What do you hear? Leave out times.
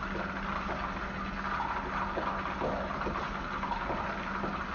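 Fish frying in oil in a lidded pan, a steady sizzle, with a steady low hum under it.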